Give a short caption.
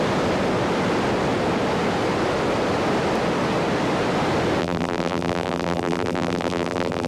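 Steady rushing of a large waterfall, the Iguazu Falls, heard as an even, unbroken wash of water noise.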